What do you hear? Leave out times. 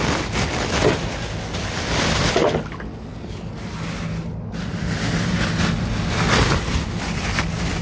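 Rumbling handling noise on a phone microphone.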